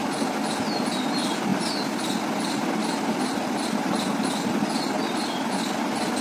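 Steady outdoor background noise with a short, high chirp repeating about twice a second.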